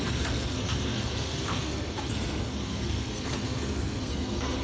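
Food sizzling on a flat-top griddle, with irregular light clicks and scrapes of a metal spatula against the griddle.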